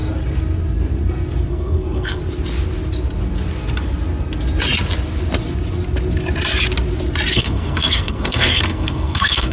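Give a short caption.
Clear plastic clothes hangers clicking and scraping along a metal rack rail as shirts are pushed aside one at a time.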